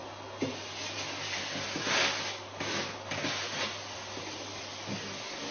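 Vacuum cleaner running out of view: a steady low hum, with irregular knocks and swishing surges of hiss from about half a second in.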